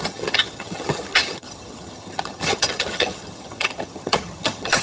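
Irregular sharp clicks and ticks, about a dozen, over a quiet background, the loudest about a second in and near the end.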